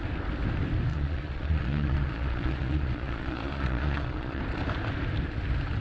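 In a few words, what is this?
wind noise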